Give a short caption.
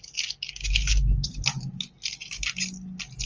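Clear plastic blister packaging crinkling and being peeled and torn away from its card backing, in a series of irregular rustling bursts with short pauses.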